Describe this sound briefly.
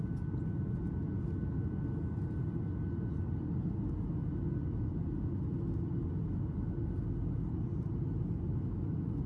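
Steady low rumble of engine and airflow noise inside a Boeing 737-800's cabin, heard from a window seat over the wing during the approach with the flaps extended.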